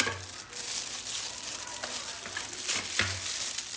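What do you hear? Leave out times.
Kitchen knife slicing through a ripe melon held in plastic-gloved hands, with the crinkle of the disposable gloves throughout.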